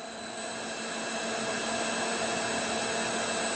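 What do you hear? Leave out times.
Davey DynaDrive variable-speed, constant-pressure booster pump running with a steady whine that swells.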